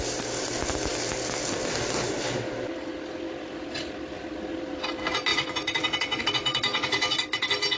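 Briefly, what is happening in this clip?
Stick (shielded metal arc) welding arc crackling and sizzling steadily as an overhead bead is laid on a steel plate.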